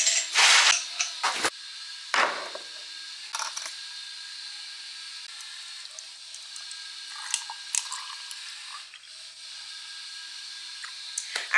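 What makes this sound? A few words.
ice cubes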